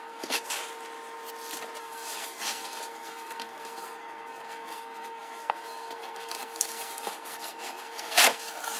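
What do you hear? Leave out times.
A cardboard radio box is opened and its styrofoam packing is slid out and handled, giving rubbing, scraping and scattered knocks.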